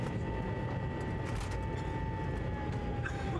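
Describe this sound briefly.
Cabin noise of a McDonnell Douglas jet airliner taxiing: a steady engine rumble and air hiss with a thin engine whine that sinks slightly in pitch.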